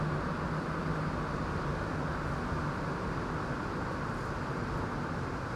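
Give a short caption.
MR-73 rubber-tyred metro train running through a tunnel, heard from inside the car.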